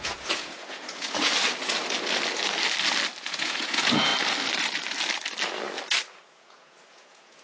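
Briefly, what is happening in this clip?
Irregular crunching, rustling and crackling handling noise as someone moves about on slushy ice and handles fishing gear and a plastic bag, with several sharp knocks.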